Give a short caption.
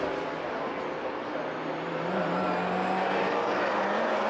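Saloon race cars' engines at full throttle passing on the circuit.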